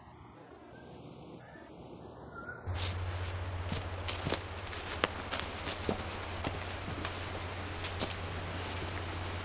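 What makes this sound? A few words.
footsteps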